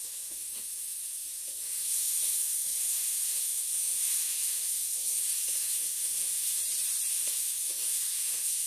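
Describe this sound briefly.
Maggi noodles and fried onions sizzling in hot oil in a metal pan, stirred and scraped with a spoon.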